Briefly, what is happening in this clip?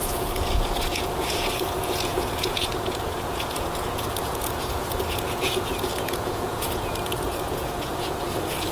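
Wilted lemongrass leaves rustling and crackling in the hands as they are folded and bound into bundles, a scatter of short dry crackles over a steady low hum.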